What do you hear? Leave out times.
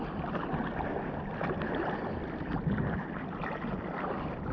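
Choppy sea water sloshing and splashing around a camera held at the surface by a swimmer, with wind on the microphone.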